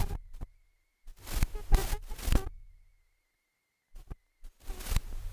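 A voice speaking in three short phrases with pauses between them, each trailing off in an echo, and a faint steady high-pitched whine in the gaps.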